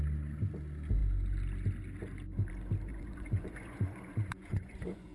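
Underwater recording in an aquarium tank: the low rumble of scuba exhaust bubbles, with a regular low throb about twice a second.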